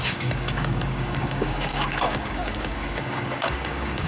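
Footsteps on pavement and small handling clicks over a steady low hum, with one sharp click near the end like a car door latch.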